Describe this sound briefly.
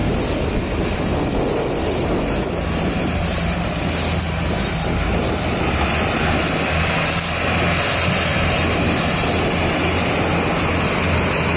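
Massey Ferguson 385 tractor's diesel engine running hard under load, hauling a heavily loaded sugarcane trolley.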